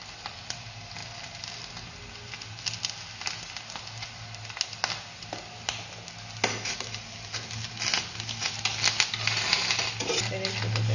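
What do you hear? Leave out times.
Fried rice and chicken Manchurian sizzling and crackling on a hot sizzler plate lined with cabbage leaves.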